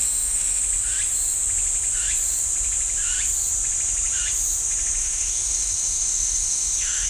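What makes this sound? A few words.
cicada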